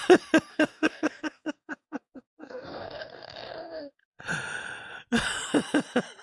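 A man laughing: a quick run of short laughs that trails off, a breathy wheezing exhale, then another burst of laughter about five seconds in.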